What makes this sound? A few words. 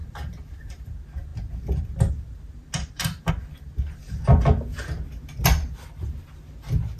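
hardware handling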